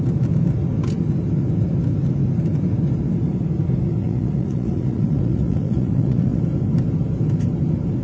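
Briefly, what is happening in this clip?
Steady low rumble of airliner jet engines and airframe, heard inside the passenger cabin as the plane taxis.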